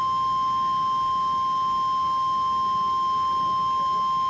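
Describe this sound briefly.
Emergency Alert System alert tones playing through a TV's speaker.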